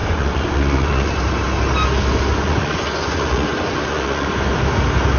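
Steady road noise while riding a motor scooter through town traffic: the scooter's running engine and the surrounding vehicles, a continuous low rumble.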